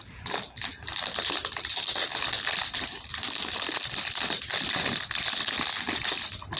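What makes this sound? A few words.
packaging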